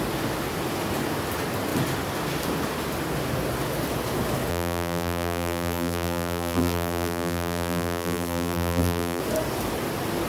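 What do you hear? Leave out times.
A steady rushing noise, with a couple of faint knocks.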